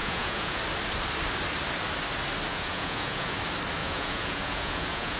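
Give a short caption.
Heavy downpour: a loud, steady hiss of rain pouring onto the street, cars and trees.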